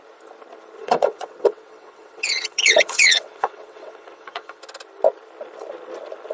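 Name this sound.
chirps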